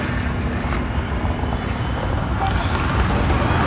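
Steady low rumble of background noise, with a faint hiss above it and no clear single event.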